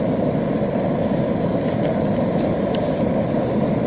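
Portable gas camping stove burner running with a steady low roar under a cooking pot, with one light clink of a metal spoon against the pot about two and a half seconds in.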